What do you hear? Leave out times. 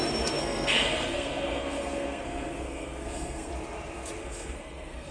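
A GE ET44AC diesel-electric freight locomotive passing close by.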